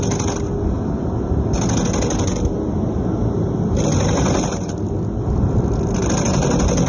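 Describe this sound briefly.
A Vermeer FT300 tracked stump grinder runs steadily while its toothed cutter wheel is swept back and forth across a stump.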